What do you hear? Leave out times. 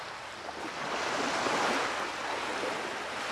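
Surf washing up a sandy beach.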